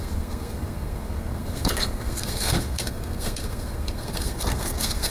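Small metal clicks and taps of a vintage Tyco Mantua HO-scale diecast steam locomotive being handled as its boiler shell is fitted back onto the chassis: half a dozen light knocks, the sharpest about two and a half seconds in.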